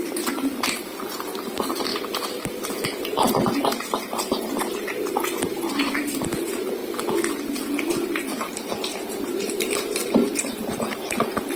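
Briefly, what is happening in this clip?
A Biewer terrier eating wet pâté dog food from a glass bowl.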